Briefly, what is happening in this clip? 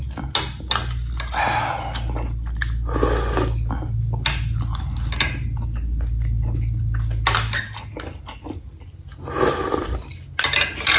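Close-up eating sounds of a person chewing steamed mussels and fried milkfish: wet chewing and smacking with scattered sharp clicks and a few crunches.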